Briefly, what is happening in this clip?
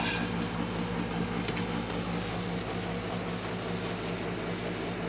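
Steady low machine hum, unchanged throughout.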